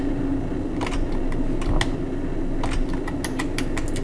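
Computer keyboard and mouse clicking: scattered single clicks, then a quick run of about half a dozen near the end.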